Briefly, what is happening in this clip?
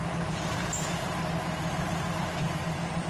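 Scania L94UB Wright Solar single-deck bus cruising at a steady speed, heard from inside the passenger saloon: a constant engine drone over road and running noise.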